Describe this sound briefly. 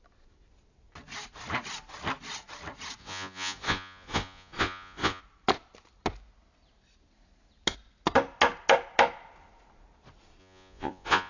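Hand tools working wood: several bursts of quick scraping and cutting strokes into the wood, with sharp single strikes between them. Later come scattered single knocks and taps on wood.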